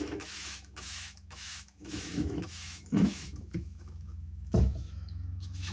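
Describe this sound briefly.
Metal putty knife scraping a paper label off a glass wine bottle.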